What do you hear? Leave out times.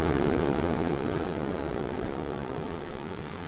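Ocean surf breaking on a cobble beach.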